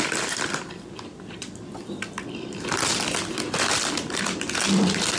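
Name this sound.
packaging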